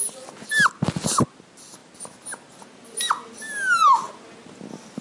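Young puppies whimpering: about four short, high-pitched squeals that slide down in pitch, the longest near the four-second mark. A quick run of knocks comes about a second in.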